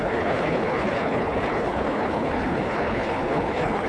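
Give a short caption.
Elevated subway train rumbling along the steel viaduct, heard with street traffic.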